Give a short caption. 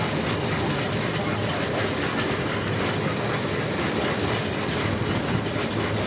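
Solar-powered miniature ride-on train running on its narrow-gauge track: a steady clatter and rattle of the wheels on the rails and the small cars.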